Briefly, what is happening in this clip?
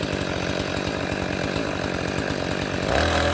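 Husqvarna 450 II two-stroke chainsaw revved in a few quick blips.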